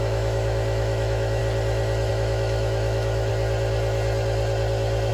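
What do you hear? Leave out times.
A motor running with a steady, loud low hum that holds one pitch.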